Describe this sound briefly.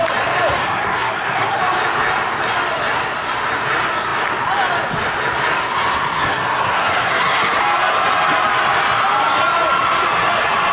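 Wheelchair basketball court ambience: steady murmur of the arena with distant players' and spectators' voices. A basketball bounces on the hardwood floor a few times as sharp knocks.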